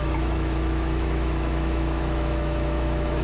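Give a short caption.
TimberWolf Alpha 6 hydraulic log splitter running steadily.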